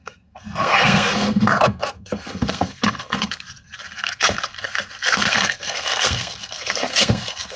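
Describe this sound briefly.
Plastic sport stacking cups and their plastic wrapping being handled during unpacking: irregular crinkling, scraping and tearing with sharp clicks and clacks of plastic cups, in bursts with short pauses.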